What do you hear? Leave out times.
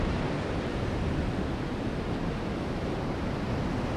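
Wind rushing over the microphone with surf breaking on the beach, a steady noisy wash.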